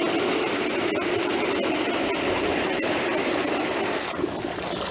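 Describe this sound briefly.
Water from a hose gushing into a bucket of sand while a hand churns it, washing the dirt out of the sand.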